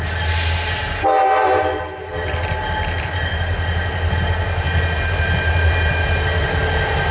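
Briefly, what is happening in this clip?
Two CSX diesel locomotives running light, without a train, pass close by with a steady low engine drone that grows louder as they go past.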